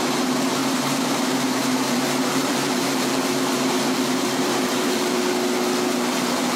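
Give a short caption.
Large stationary gas engine of a biomass gasification power plant running steadily at constant speed and driving its generator, with an even, unchanging hum and a wide mechanical clatter.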